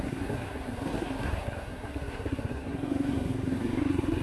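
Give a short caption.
Yamaha dirt bike engine running under changing throttle on a dirt trail.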